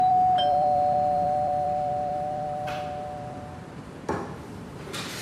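Two-tone doorbell chime, a ding-dong whose second note is lower than the first, ringing out and fading over about three seconds. Then comes a light knock of a mug set down on the counter, and a short scrape as a chair is pushed back.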